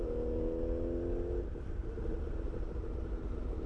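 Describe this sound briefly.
BMW S1000XR's inline-four engine running under a rider, heard over a steady low rumble of wind on the helmet microphone.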